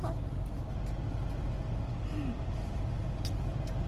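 Car engine idling, heard inside the cabin as a steady low rumble, with a short bit of voice just after the start.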